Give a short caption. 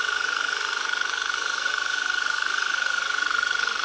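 Electric ear irrigator's pump running steadily while its jet of water flushes the ear canal to loosen impacted earwax. The pump gives a high-pitched hum with a fast pulse in it.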